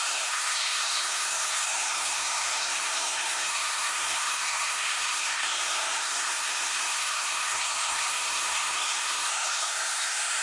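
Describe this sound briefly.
Oregon CS1500 electric chainsaw cutting through a log. Its motor whine dips in pitch and recovers as the chain bites under load. The chain has its rakers ground off and cuts very aggressively.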